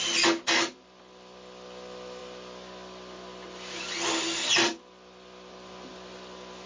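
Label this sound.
cordless drill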